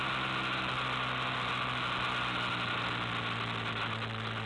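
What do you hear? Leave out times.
Motorcycle engine running at a steady pace on the move.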